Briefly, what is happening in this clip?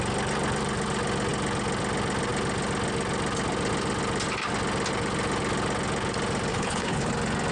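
Yanmar FX175 compact diesel tractor running while tilling with its rotary tiller.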